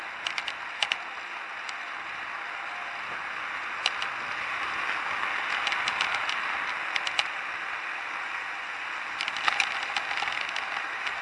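Steady hiss of street traffic and riding noise picked up by a camera on a moving bicycle's handlebars, a little louder from about three and a half seconds in, with scattered clusters of small sharp clicks.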